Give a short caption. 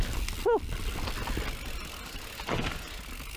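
Mountain bike descending a rough dirt trail: tyres rolling, with the bike knocking and rattling irregularly over bumps and a steady low rumble of wind on the microphone.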